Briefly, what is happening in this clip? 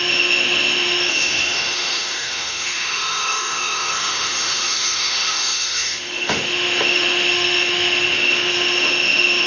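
Table saw running with a steady whine while boards are ripped lengthwise.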